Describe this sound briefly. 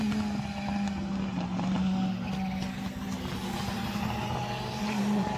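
Rally cars passing on a wet track, engines running at high revs with a strong, fairly steady engine note, over a hiss of tyres on wet tarmac.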